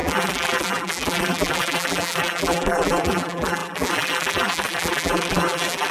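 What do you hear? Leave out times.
Panda Red Heat fan-shaped firework cake (460 g NEM) firing: a fast, dense run of shots launching and bursting, with crackling.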